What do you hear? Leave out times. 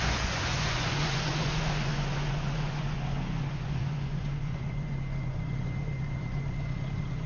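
Motorboat engine running on a river.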